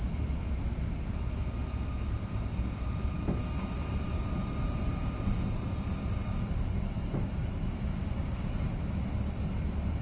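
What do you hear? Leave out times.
Moderus Beta MF15 AC tram running along the rails.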